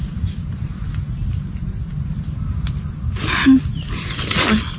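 Insects droning steadily in a high, even buzz. Two short vocal sounds from a person break in about three and a half and four and a half seconds in, the first the loudest.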